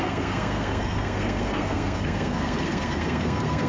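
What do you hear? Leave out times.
Passenger coaches rolling past, their wheels clicking over rail joints.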